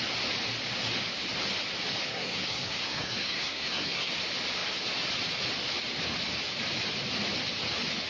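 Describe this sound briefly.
Heavy downpour: rain falling hard on the road and runoff pouring off a roof edge in a steady hiss.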